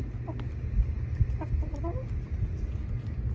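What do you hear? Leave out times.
Backyard hens clucking in short, scattered calls while they feed on the ground, over a low steady rumble.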